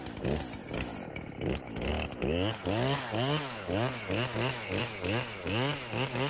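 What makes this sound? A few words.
chainsaw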